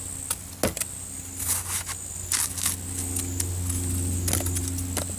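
Half Face Blades chef's knife slicing through a hand-held watermelon wedge: a few short crisp cracks as the blade breaks through the flesh, the sharpest about half a second in. A steady low hum and a faint steady high tone lie underneath.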